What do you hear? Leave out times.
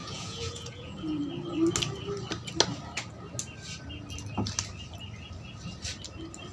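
Close, sharp crackles and clicks of food being torn apart by hand and chewed, with birds chirping in the background.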